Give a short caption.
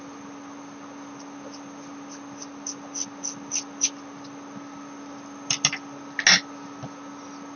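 Scissors snipping through a small tuft of hair.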